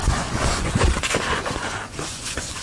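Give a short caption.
Scissors cutting a sheet of EVA foam.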